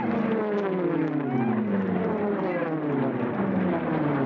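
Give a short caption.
Unlimited-class piston-engined racing warplanes pass low and fast one after another, each engine note falling in pitch as it goes by. There are three main passes.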